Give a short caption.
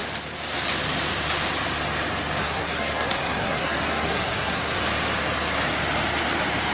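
Mobile flash butt rail welding machine in the flashing stage, the clamped rail ends arcing and spraying sparks: a loud, steady noise over a constant low hum, dipping briefly a few times.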